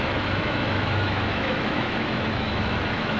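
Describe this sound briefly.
Fried wheat-snack processing line running: a steady noise of motors and conveyors, with a constant low hum and a thin, steady high whine over it.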